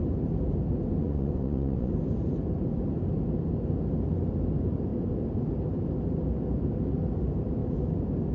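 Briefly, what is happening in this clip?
Steady low roar inside an airliner cabin in flight: jet engine and airflow noise, unchanging throughout.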